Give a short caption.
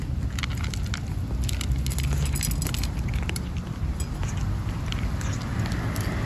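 Stray cats eating dry cat food: a run of small, crisp clicks and crunches as the kibble is bitten and knocked about, over a low rumble throughout.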